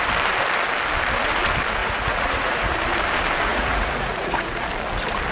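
Steady rain falling on a lake, an even hiss with no break.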